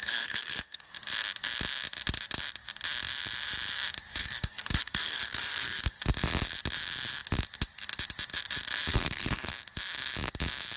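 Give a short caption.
Electric arc welding on a steel bracket.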